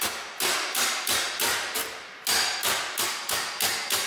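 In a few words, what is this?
slapping file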